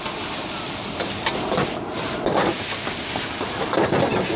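Noodles sizzling in a wok over a high gas flame, a steady hiss, with the metal ladle clanking and scraping against the wok several times as they are tossed.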